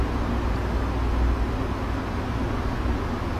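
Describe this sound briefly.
Steady low rumble of background noise with a faint haze above it, holding level throughout, with no distinct knocks or clicks.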